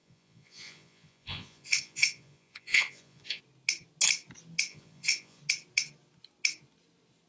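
Computer mouse button clicking: about ten sharp clicks over some five seconds, a few in quick pairs, with a soft bump just before the first. A faint low hum runs beneath.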